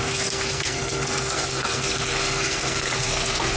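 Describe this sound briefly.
Eggs frying in a nonstick pan, a steady sizzle with scattered sharp taps of shells and pan. A steady hum runs underneath.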